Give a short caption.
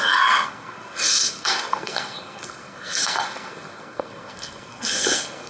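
Spicy ghost pepper noodles being slurped in a series of short, hissy bursts with sharp breaths between.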